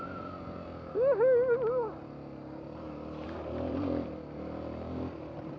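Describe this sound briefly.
Suzuki DR-Z250 single-cylinder four-stroke dirt bike engine running at light, steady throttle on a trail.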